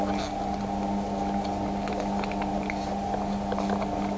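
Steady motor hum from a washing machine running, with a sharp clink right at the start and a few faint clicks of a fork in a bowl of cream and egg.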